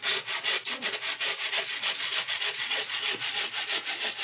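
Handsaw cutting through a polyurethane foam taxidermy mannequin: quick, even back-and-forth strokes, several a second, stopping at the end.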